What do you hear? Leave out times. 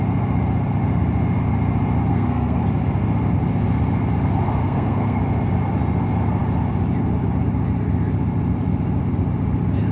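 Interior running noise of a ScotRail Class 158 diesel multiple unit at speed: a steady, loud drone of the underfloor diesel engine mixed with the rumble of wheels on rail.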